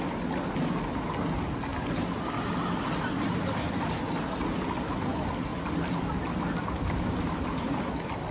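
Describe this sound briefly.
Steady outdoor street noise: a crowd murmuring over a low rumble, with horses' hooves clopping on the paved street.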